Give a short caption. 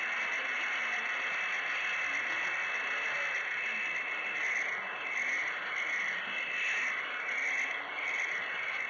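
HO scale model train running along the rails, a steady rushing whir heard up close from on board.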